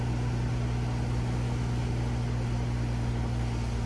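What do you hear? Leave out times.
A car driving at a steady pace, with steady engine hum and road rumble.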